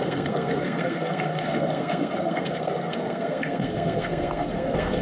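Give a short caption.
Underwater ambience.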